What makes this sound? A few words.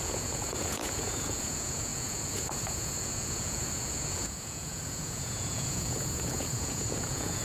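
tree bark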